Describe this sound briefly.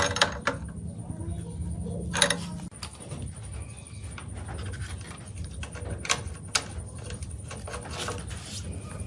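Small metal engine parts and fittings clicking and clinking as they are handled and fitted onto an engine.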